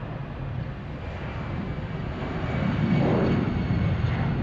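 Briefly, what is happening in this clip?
Airbus A320's CFM56-5B jet engines at takeoff power. A high fan whine slowly falls in pitch during the takeoff roll.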